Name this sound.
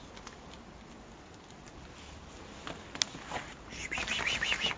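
cat claws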